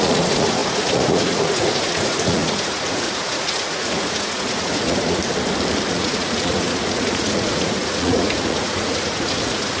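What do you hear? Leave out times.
Steady rain falling at night, an even hiss of rain on leaves and surfaces.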